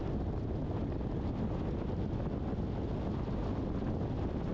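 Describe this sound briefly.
Steady low rumble of a road vehicle driving at speed, mixed with wind buffeting the microphone, with no changes or distinct events.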